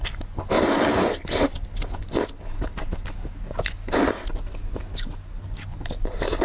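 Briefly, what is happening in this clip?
Close-miked eating of noodles in spicy soup.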